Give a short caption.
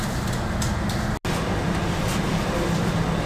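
Steady low rumble of bakery machinery, with a few light knocks and clatters.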